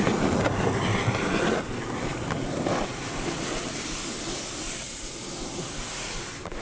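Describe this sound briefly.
Long fingernails scratching, rubbing and tapping on a corrugated cardboard mailer box, close to the microphone.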